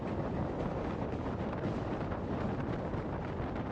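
Passenger train running across a steel truss bridge, its wheels rumbling on the rails, recorded from a moving coach with strong wind blowing on the microphone. The noise is loud and steady throughout.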